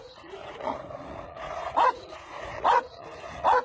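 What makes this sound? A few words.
dog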